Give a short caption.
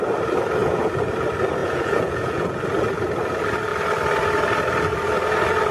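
Boat engine running steadily at an even, unchanging pitch, with the wash of water under it.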